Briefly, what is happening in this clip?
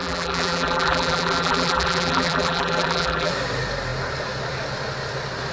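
Diesel engines of a Kobelco and a Komatsu excavator running steadily under load, with hydraulics working, as a stuck machine is recovered from deep mud.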